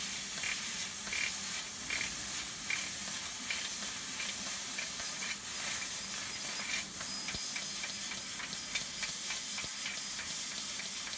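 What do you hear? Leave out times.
1500 W CNC fiber laser cutting sheet metal: a steady loud hiss of the assist-gas jet at the cutting head.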